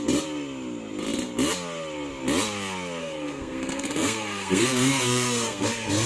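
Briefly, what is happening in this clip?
Motorcycle engine under way.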